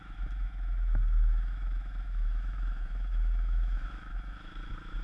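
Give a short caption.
Small single-cylinder pit bike engine running while riding over rough grass, its note rising and falling with the throttle, under heavy wind rumble on the helmet-mounted microphone.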